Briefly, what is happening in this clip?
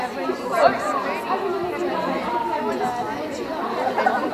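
Chatter of many overlapping voices from the people in a gymnasium during a volleyball game, with no clear words.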